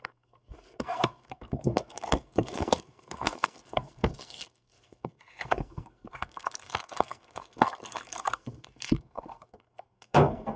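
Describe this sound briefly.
Panini Elite Draft football card box and foil packs being torn open by hand: several bursts of tearing and crinkling wrapper.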